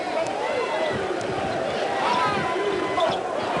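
Basketball arena crowd noise during live play, a steady murmur of many voices, with a few short squeaks of sneakers on the hardwood court.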